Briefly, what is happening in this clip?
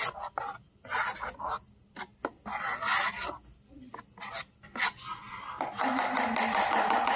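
A metal spoon scraping and rubbing along a baking pan in irregular strokes as peanut butter and jelly are swirled through pancake batter.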